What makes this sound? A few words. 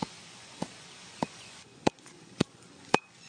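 mortar and pestle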